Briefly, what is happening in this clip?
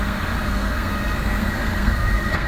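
MAN 4x4 truck's diesel engine running steadily and driving the HIAB crane's hydraulics while the crane and rotating grab are worked and folded away.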